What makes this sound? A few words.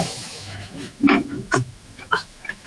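sewing machine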